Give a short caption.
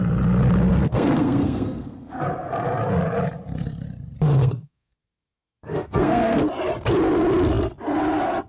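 Tiger roaring and growling again and again, a run of loud, rough calls separated by short pauses.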